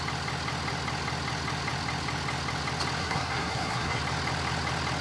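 Ford Super Duty's 6.7-litre V8 turbo-diesel idling steadily with an even ticking over the low engine note, the air conditioning running while the system takes a refrigerant charge.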